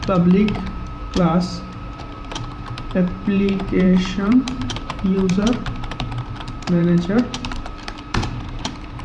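Computer keyboard typing: irregular runs of keystroke clicks, with two sharper clicks near the end.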